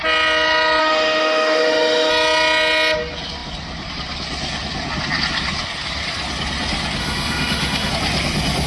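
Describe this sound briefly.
Twin ALCO diesel locomotives passing with a train.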